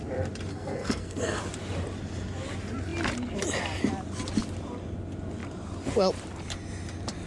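Steady low hum with light rustling and handling clicks, as a sleeve rubs against the microphone, under faint distant voices; a short spoken word comes about five and a half seconds in.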